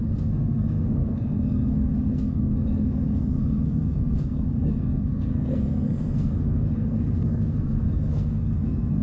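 Strong blizzard wind buffeting the microphone: a steady, loud, low rumble that does not let up.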